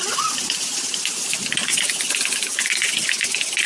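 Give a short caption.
Wet aluminium motorbike wheel hub and brake plate being scrubbed with a brush and rubbed by hand: rapid scratchy strokes with occasional squeaks.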